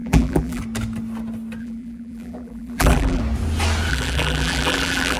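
Two light knocks, then a car door shutting with a loud thud about three seconds in. A vehicle runs with a steady low hum after it.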